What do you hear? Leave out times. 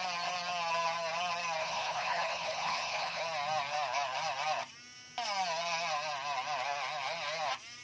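Small handheld rotary tool grinding off the frayed carbon-fibre edge of a carbon-skinned panel. Its motor buzz wavers in pitch as the bit bites into the edge.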